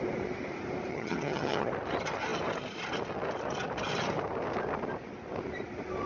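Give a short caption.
Terex TSR60 skid steer loader running.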